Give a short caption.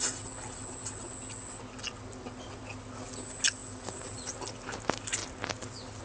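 Close-miked eating sounds: a person slurping instant noodles and chewing, with many small wet mouth clicks and smacks.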